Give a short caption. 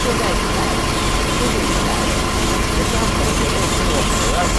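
A vehicle engine idling under low, indistinct voices.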